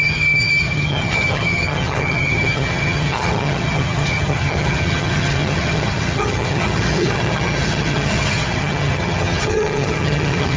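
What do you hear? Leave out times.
Freight train passing, its wheels rumbling steadily on the rails.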